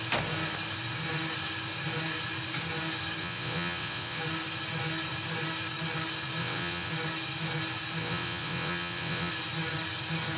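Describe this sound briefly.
Tormach 440 CNC mill spindle driving a 3/16-inch carbide end mill through aluminum: a steady, high cutting whine with several held tones, over the hiss of the coolant mist nozzle.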